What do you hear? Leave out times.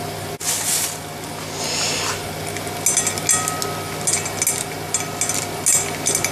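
Pine nuts sprinkled by hand onto a salad in a large bowl.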